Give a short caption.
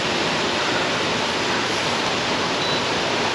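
Steady, even rush of river water pouring through the dam's gates, with no breaks.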